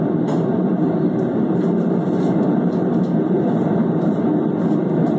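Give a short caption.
Gas forge running with a steady roar.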